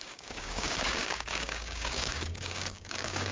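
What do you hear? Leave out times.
Dry grass stems and leaves rustling and crackling as they are pushed aside and brush against the microphone, in loud irregular bursts with a few short lulls.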